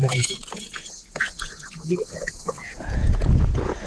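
Rock hammer scraping and knocking in a crumbly rock-and-mud crystal pocket, in a series of small irregular clicks. A low rumble on the microphone swells in the last second.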